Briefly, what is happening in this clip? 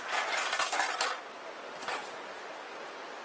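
Stainless steel grill grates and sheet-steel fire-pit panels of a portable grill clinking and rattling as they are handled and set down.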